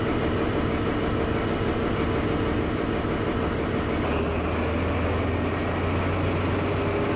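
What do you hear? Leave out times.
Class 43 HST power car's diesel engine running beside the platform.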